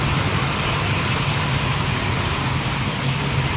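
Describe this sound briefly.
A steady low engine drone with a thin continuous high whine over it, holding even with no rise or fall.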